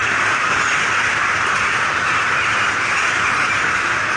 Park Sismigiu, Bucharest - Crows in the park at the end of the afternoon
Hundreds of crows screaming in the park Sismigiu at the end of the afternoon.
Some background noise from the city, sirens sometimes and some people walking around sometimes in the park.